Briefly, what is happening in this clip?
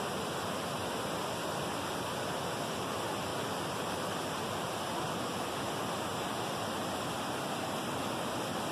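Whitewater rapids of a river rushing over rock: a steady, unbroken rush of water.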